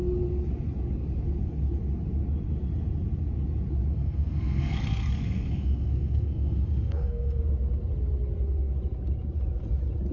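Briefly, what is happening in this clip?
Steady low rumble of a car driving, heard from inside the cabin, with faint voices over it.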